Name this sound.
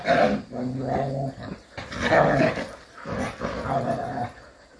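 dog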